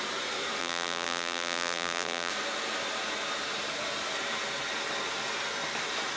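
A steady rush of blown air from an electric blower-type tool, cutting off sharply near the end.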